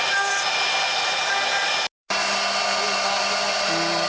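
4-axis CNC wood router spindles cutting wood on the rotary axis: a steady high whine with the rasp of the cutter. The sound drops out completely for a moment a little past halfway, then resumes unchanged.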